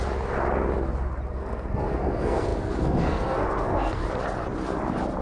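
Wind rumbling on a GoPro Hero 8's built-in microphone: a steady low rumble with patchy rustling and small knocks from the camera being carried along.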